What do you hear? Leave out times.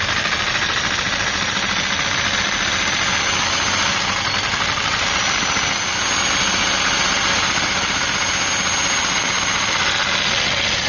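Power saw with a fine-tooth metal-cutting blade cutting through a threaded lamp rod, running continuously with a thin high whine on top.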